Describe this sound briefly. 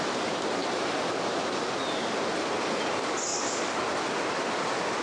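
Steady outdoor rushing ambience, an even noise like wind or running water.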